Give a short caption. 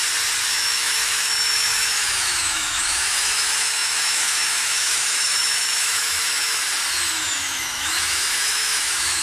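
Total 850 W corded impact drill running unloaded with an empty chuck, a steady high-pitched motor whine.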